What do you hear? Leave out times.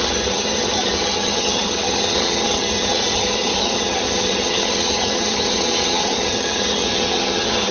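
Powered arthroscopic burr running steadily while it shaves bone at the femoral head-neck junction: a constant motor hum with a fixed whine and a high hiss.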